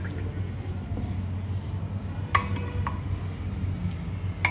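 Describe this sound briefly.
Metal spoon clinking and scraping against a bowl while stirring flattened green rice (cốm dẹp) moistened with coconut water.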